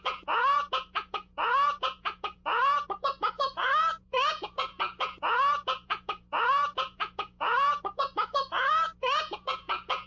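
Chicken clucking and bawking without pause: quick runs of short clucks alternating with longer drawn-out calls, about one longer call a second.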